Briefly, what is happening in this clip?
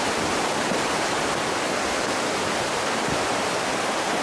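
Fast mountain river rushing over rocks.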